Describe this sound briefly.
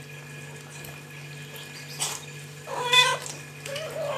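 Cat meowing a few times.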